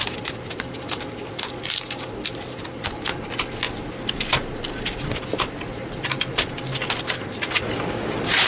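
Cotton canvas being ripped and snipped away from the staples of a wooden canvas stretcher frame with scissors: an irregular run of small sharp snaps and ticks, with a louder rasp near the end.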